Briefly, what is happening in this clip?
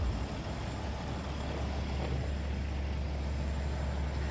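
Heavy semi-truck diesel engines idling close by, a steady low rumble.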